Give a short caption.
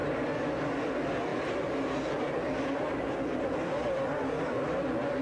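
Several two-stroke motocross bikes racing on an indoor supercross dirt track, their engines overlapping into a dense drone.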